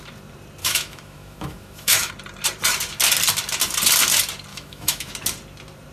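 Kitchen foil and plastic wrap crinkling and rustling as hands work a whole fish on it, in short irregular bursts, loudest about four seconds in.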